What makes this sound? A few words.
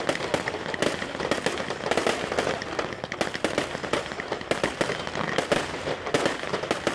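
fireworks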